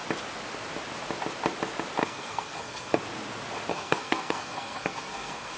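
Pen tip hatching on drawing paper: quick short strokes heard as irregular light clicks and scratches, bunched in two flurries with a single sharper tick between them, over a faint steady hiss.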